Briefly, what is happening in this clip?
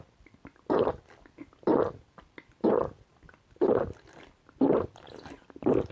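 A person gulping apple juice from a tipped plastic jug.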